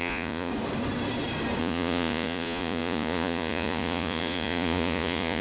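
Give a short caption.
Double-stack intermodal freight train of container well cars rolling past at speed: a steady, loud rush and rumble of steel wheels on rail, with a steady low hum underneath.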